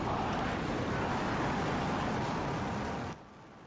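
Starship's Super Heavy booster firing its 33 Raptor engines at liftoff: a loud, steady rocket-engine noise that cuts off suddenly a little past three seconds in, leaving a much quieter hiss.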